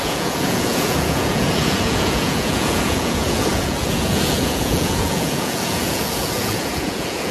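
Rough surf breaking and washing continuously along a rocky shore, a steady, even rush of water with no distinct single crashes.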